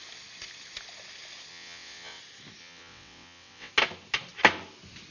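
Wire whisk beating eggs and milk in a glass bowl, with a quick run of sharp clinks of the whisk against the glass about three and a half seconds in. A steady sizzle of food frying in a pan runs underneath.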